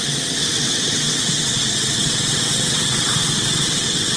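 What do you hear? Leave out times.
Steady high-pitched hiss of outdoor background noise.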